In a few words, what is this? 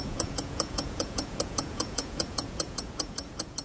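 pocket watch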